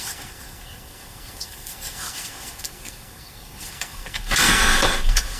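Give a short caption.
Handling sounds at a wooden table: paper rustling.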